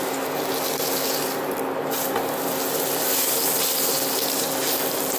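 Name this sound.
frying food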